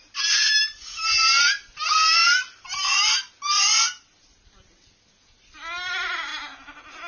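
A boy imitating animals with his voice through cupped hands: first a run of about six short, shrill, bird-like calls, then, after a pause, a long wavering goat-like bleat.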